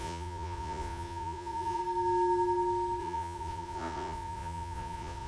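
A singing bowl ringing with a steady low tone and higher overtones. The tone swells louder around the middle and then fades back.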